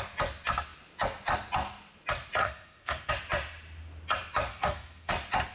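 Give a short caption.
Hammer blows on an old bearing race, driving the lower countershaft bearing into its bore in a truck transmission case.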